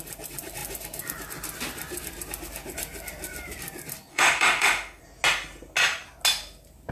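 Cheese being grated on a small handheld round grater: a fast, even run of scraping strokes for about four and a half seconds, then about half a dozen sharp knocks.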